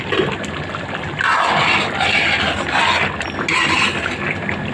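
Metal spoon stirring mutton karahi in a wok (karahi), scraping against the pan in a few strokes: the first about one and a half seconds in, then near three and four seconds, with a gravy simmering between them.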